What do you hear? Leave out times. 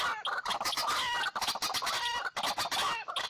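Bird-trapping lure recording of rail calls, white-breasted waterhen (ruak-ruak) mixed with sintar ladang.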